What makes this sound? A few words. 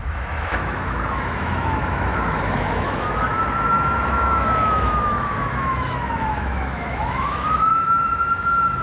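police siren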